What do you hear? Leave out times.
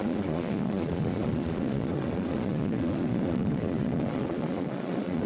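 Victorian Railways Tait 'Red Rattler' electric suburban train running along, heard from an open window on board: a steady rumble of wheels on the track.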